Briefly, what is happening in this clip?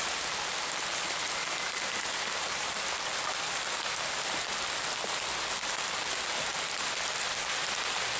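Steady rain falling, a constant hiss with many individual drops tapping close by.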